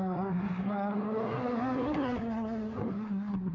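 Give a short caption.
Group B rally car engine at high revs under full throttle, holding a steady note with a brief rise and a couple of short dips as the throttle is eased and reapplied.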